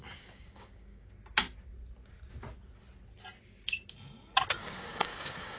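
Several sharp clicks and knocks of tools being handled on the bench, then near the end a steady blowing hiss starts and holds: a hot air rework station switched on to remove a burnt chip from the logic board.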